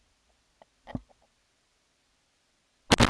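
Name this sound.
shotgun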